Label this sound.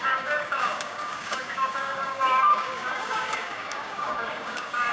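crowd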